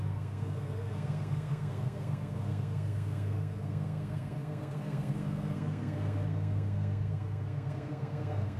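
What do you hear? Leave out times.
Diesel engines of heavy concrete paving machinery running steadily.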